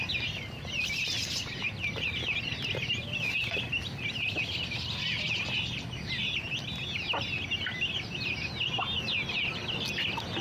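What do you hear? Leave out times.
A flock of young chicks peeping constantly in a dense high chatter, with hens clucking now and then underneath.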